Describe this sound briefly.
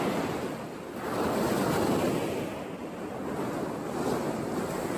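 Surf breaking on a sandy beach.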